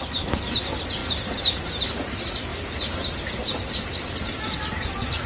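Chicks peeping: many short, high, falling chirps, several a second and overlapping, heard faintly.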